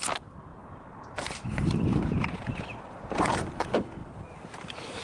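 Scattered sharp clicks and knocks of hands handling loose car parts and the camera, with a short low rumble about one and a half seconds in.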